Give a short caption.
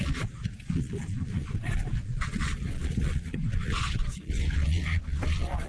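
Heavy, panicked breathing and muffled voice sounds close to the microphone, with clothing and rope rubbing against it, as a shaken parasailer struggles for breath after being pulled from the sea.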